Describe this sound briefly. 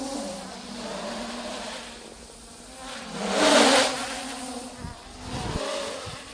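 Traxxas Aton quadcopter's motors and propellers buzzing, the pitch sliding up and down with the throttle. It swells loud and falls back many times as the drone speeds up and manoeuvres.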